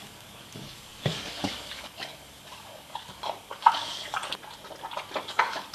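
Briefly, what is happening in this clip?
A dog chewing a piece of watermelon and smacking its lips: faint, irregular wet clicks.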